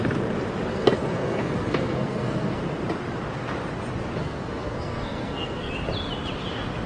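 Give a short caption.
City street ambience.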